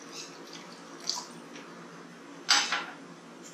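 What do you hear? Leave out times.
Water poured into a pan of cooked dal.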